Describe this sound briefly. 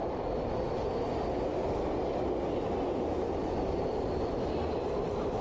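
Tokyu 5000-series electric train with its Hitachi IGBT VVVF inverter, running past along a subway platform: steady rumble of wheels and motors with an inverter whine that slowly falls in pitch.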